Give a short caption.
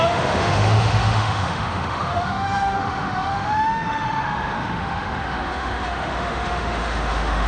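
Emergency vehicle siren.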